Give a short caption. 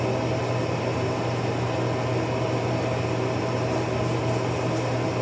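Steady mechanical room hum: a low drone with several steady tones above it, like a fan or air conditioner running.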